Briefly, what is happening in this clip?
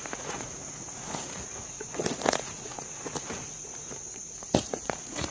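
Footsteps in dry leaf litter, irregular rustling crunches, a few louder than the rest, over a steady high-pitched drone of insects.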